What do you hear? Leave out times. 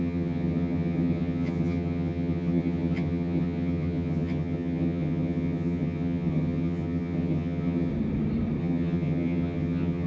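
Steady low mechanical drone heard inside an airliner cabin during deicing on the ramp, with a few faint clicks and ticks.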